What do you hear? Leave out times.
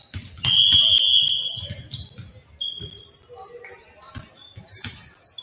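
A basketball dribbled on a hardwood gym floor.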